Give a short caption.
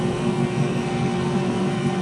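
Steady mechanical hum of a CNC laser engraver left running after its job.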